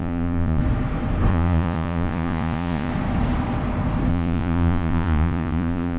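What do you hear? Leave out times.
A drone's motors and propellers humming steadily, with wind rush.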